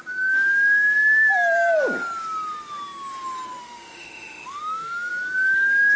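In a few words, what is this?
siren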